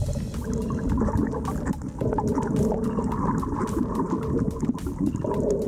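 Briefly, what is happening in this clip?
Muffled underwater water noise recorded by a submerged camera: a steady gurgling, rushing wash with many small clicks scattered through it.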